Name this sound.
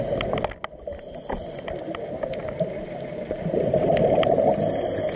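scuba bubbles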